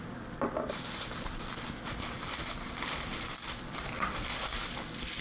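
Plastic bubble wrap crinkling and rustling as hands handle wrapped paint bottles in a cardboard box, with two sharp clicks, one just before half a second in and one past the middle.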